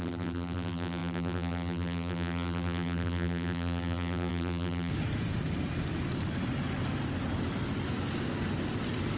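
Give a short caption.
Engines running: the steady low drone of a Class 66 diesel locomotive's two-stroke V12 moving at walking pace, mixed with a group of motorcycles passing over a level crossing.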